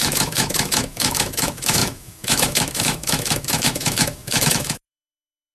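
Typewriter keys striking in a quick run of several keystrokes a second, with a short pause about two seconds in. The typing stops suddenly about four and a half seconds in.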